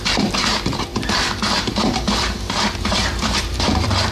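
Wooden stick stirring thick dishwashing-soap paste in a plastic bucket, scraping and knocking against the bucket in a steady beat of about three strokes a second.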